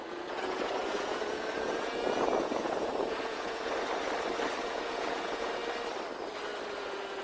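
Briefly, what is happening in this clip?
Motorcycle engine under way, its pitch climbing as it accelerates and dropping as it shifts or eases off, several times over.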